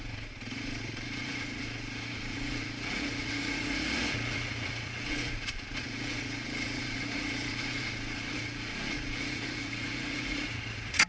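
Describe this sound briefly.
Polaris Outlaw 525 ATV's KTM-built single-cylinder four-stroke engine running under varying throttle while riding, with a few sharp knocks along the way.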